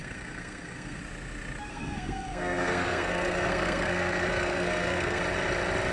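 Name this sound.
milling machine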